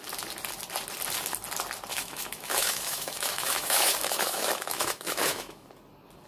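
Crinkling of a small plastic snack packet being pulled open by hand, a dense run of crackles that stops about five and a half seconds in.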